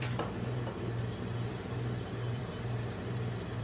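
A metal drink can set down on the steel cold plate of a rolled ice cream machine, with a brief clink just after the start. Under it runs a steady low hum that pulses about twice a second.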